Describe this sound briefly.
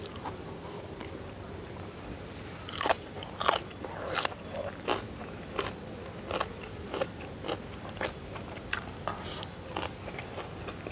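Close-up eating sounds: chewing and crunching on vegetables and rice.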